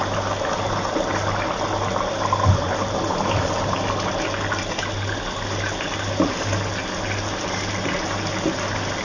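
Rice boiling in beef stock in a large pot, bubbling steadily as the stock cooks down before the dum stage, with a wooden spatula stirring through it and knocking lightly against the pot a couple of times about two and a half seconds in.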